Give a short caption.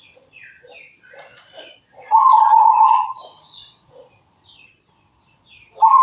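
Zebra dove cooing.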